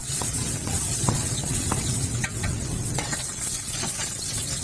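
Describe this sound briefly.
Minced garlic sizzling in hot oil in a metal pot.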